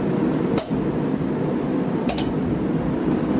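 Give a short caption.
Blacksmith's forge running with a steady rushing noise.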